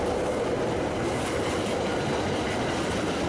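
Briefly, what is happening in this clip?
MBTA commuter rail train of bilevel passenger coaches passing, its wheels rumbling and clacking over the rails.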